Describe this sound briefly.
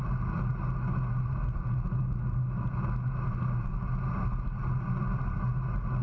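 Steady wind rush over the camera microphone with tyre noise from a road bicycle moving at about 25 to 29 mph, over a constant low hum.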